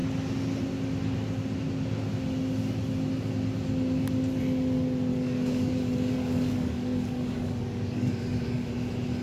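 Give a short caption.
City bus engine heard from inside the cabin.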